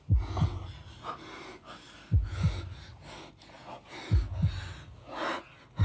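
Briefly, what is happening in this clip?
A woman's heavy breathing and gasps during lovemaking, over deep heartbeat thuds.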